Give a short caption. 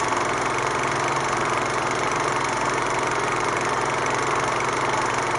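Film projector running: a steady, rapid mechanical clatter with hiss.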